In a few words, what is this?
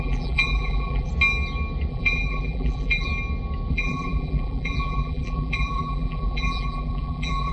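railroad bell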